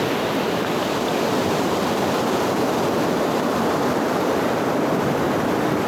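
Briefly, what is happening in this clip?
Small ocean waves breaking and washing up a sandy beach: a steady rush of surf that swells and eases gently.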